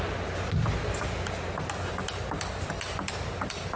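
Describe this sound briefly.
Table tennis rally: the ball clicking off bats and table in a quick, irregular run of sharp ticks.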